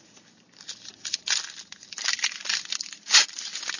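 Wrapper of a Topps 75th trading-card pack crinkling and tearing, with cards handled in the hands. It comes as a run of irregular crackles from about a second in, the loudest about three and a half seconds in.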